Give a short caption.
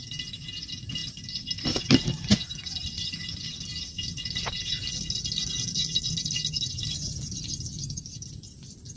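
Food frying in a metal pan over a wood fire: a steady sizzle with a spoon clicking and scraping against the pan.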